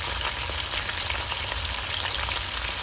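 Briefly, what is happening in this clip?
Sliced onion and green and red bell peppers sizzling in avocado oil in a nonstick frying pan, stirred now and then with a silicone spoon.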